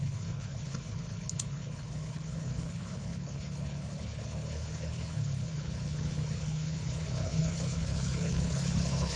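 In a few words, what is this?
vehicle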